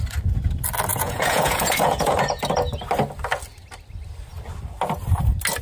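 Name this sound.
metal parts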